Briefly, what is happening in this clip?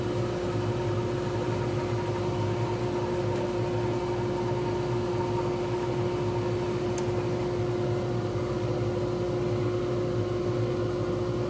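Wood lathe running at a constant speed with a pen blank spinning on the mandrel, a steady machine hum with a few held tones and no change in speed.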